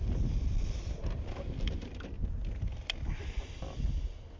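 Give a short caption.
Wind buffeting the microphone, with a few sharp knocks from the fishing rod and gear being handled in a small boat.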